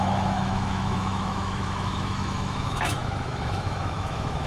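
A motor vehicle engine idling with a steady low hum, and a single sharp click about three seconds in.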